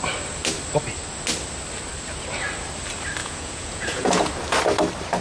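Hand tools chopping into a wooden log being carved into a canoe: two sharp single knocks early, then a quick run of chopping strokes from about four seconds in. A steady high insect drone runs beneath until the chopping starts.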